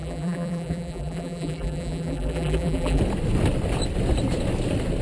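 Off-road 4x4 driving slowly over a rocky gravel riverbed: a steady low rumble of engine and tyres on stones, with small knocks and rattles, heard from inside the cab.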